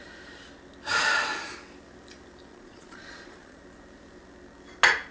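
A man's loud breathy exhale through the nose about half a second in, followed near the end by a brief sharp breath, over a faint steady room hum.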